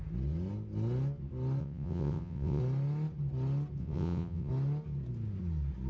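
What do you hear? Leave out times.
Toyota Cynos's 5E-FHE four-cylinder engine revving up and down under hard throttle work during a drift, heard from inside the cabin.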